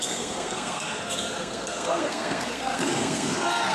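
Indoor basketball game: a basketball bouncing on the hardwood-style court amid shouting voices from players and spectators, echoing around a large gymnasium.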